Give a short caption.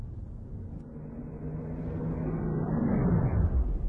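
Rocket engine rumbling at launch.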